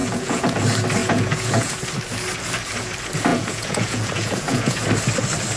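Close-miked ASMR trigger sounds: a dense, irregular run of soft taps and clicks.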